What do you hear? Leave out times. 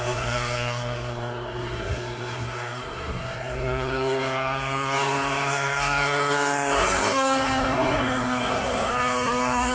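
Impulse 100TD radio-controlled aerobatic model plane flying passes overhead.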